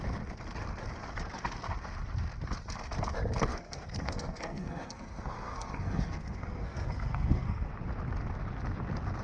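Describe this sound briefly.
Mountain bike descending a forest singletrack: tyres crunching over rocks and dirt, with many short rattles and clicks from the bike.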